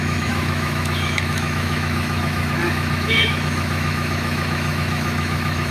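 JCB 3DX backhoe loader's diesel engine idling steadily, with a single light metallic clink about halfway through.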